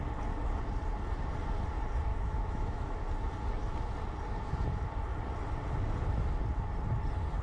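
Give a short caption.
Wind rushing over the microphone and tyres rumbling on the trail surface during a fast bicycle ride, a steady noise with a thin whine running under it.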